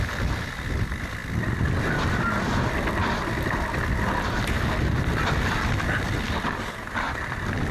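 Wind rushing over the microphone of a camera mounted on a mountain bike, with the rumble of knobby tyres rolling over a dirt trail and scattered clicks and knocks of the bike rattling over bumps.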